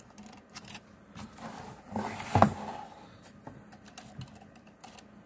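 Small clicks and taps of hands handling a flat ribbon cable and the plastic computer frame, with one louder knock about two and a half seconds in.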